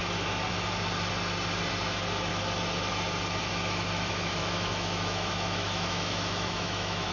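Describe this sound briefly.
Steady low mechanical hum with a faint hiss above it, holding the same level and pitch throughout without rising or fading.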